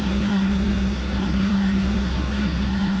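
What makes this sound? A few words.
excavator engine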